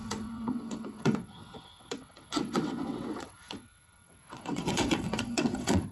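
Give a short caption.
Philips VR960B Super VHS VCR's tape transport mechanism working.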